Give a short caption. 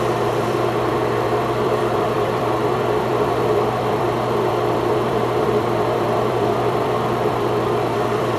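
A steady low hum with an even rushing noise over it, like a machine or fan running.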